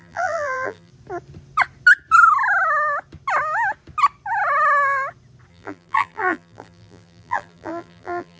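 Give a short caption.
Three-week-old golden retriever puppy trilling: a string of short, high, quavering whimper-like calls whose pitch wavers and falls.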